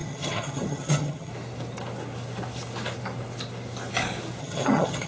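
Room noise around a meeting table: a steady low hum, a sharp knock about a second in, and two brief squeaks falling in pitch near the end.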